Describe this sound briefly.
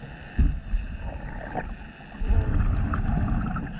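Scuba regulator breathing underwater.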